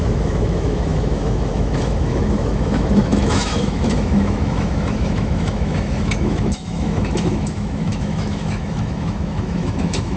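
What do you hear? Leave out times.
Diesel-hauled passenger mail train rolling past and away: a steady rumble of wheels on rails with clickety-clack from the rail joints.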